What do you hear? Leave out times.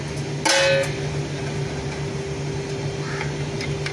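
Stick (arc) welding of thin stainless steel sheet.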